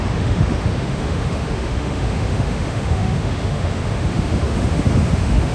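Roar of Niagara's Horseshoe Falls: a steady, loud rush of falling water with a deep rumble, mixed with wind gusting on the microphone.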